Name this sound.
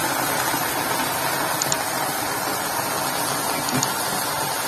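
sizzling water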